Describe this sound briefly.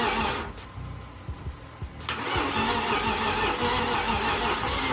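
A BMW E36 325i's inline-six being cranked by the starter, a short pause.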